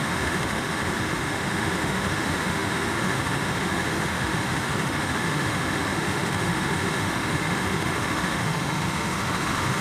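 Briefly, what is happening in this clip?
Nissan Pathfinder 2.5-litre four-cylinder turbodiesel engine idling steadily, heard close up from the open engine bay.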